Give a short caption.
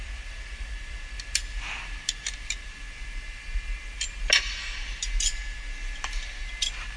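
Scattered sharp metallic clicks and taps from a spanner with a welded-on 14 mm hex bit working the transfer case fill/drain plug as it is tightened.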